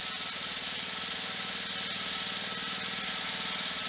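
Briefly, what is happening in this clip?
Wheel Horse garden tractor's small engine running steadily.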